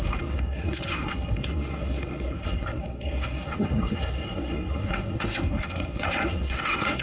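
Eating sounds: a plastic fork clicking and scraping in a plastic salad container, with chewing, over a steady low rumble inside a car.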